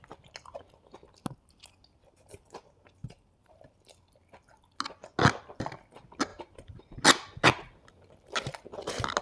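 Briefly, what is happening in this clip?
Close-miked chewing of vegetable hakka noodles.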